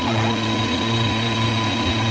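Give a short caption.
Sherline 5400 CNC mill machining.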